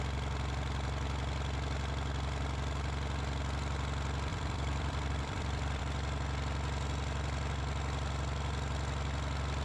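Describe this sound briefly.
Irrigation pump engine running loudly and steadily at close range.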